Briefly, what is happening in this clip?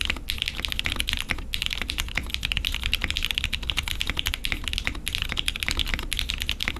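Steady typing on a Mint Portico gasket-mounted custom mechanical keyboard with lubed and filmed Tealios v2 linear switches and an FR4 plate.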